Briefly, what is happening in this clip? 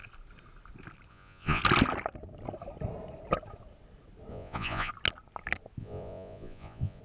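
Water sloshing and gurgling around a spearfisher's action camera as he surfaces and dives again.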